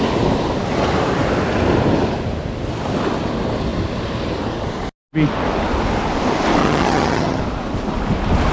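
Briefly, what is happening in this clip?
Small surf waves washing steadily onto a sandy beach, with wind rumbling on the microphone.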